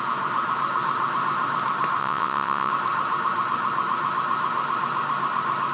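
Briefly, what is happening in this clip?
Car alarm sounding in the street below, a steady high tone with a fast warble that keeps going without a break.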